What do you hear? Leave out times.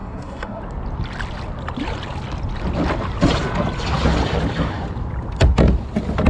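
Kayak paddle strokes splashing in the water, with wind rumbling on the microphone.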